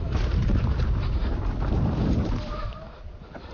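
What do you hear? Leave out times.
Mountain bike riding fast down a dirt forest trail: tyres rumbling over the ground and the bike clattering over bumps, with wind buffeting the microphone.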